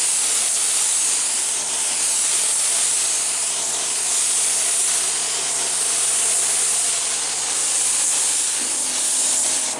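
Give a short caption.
A SATA minijet 4400 HVLP spray gun with a 1.2 tip spraying base coat.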